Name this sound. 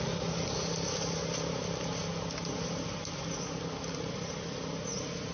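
traffic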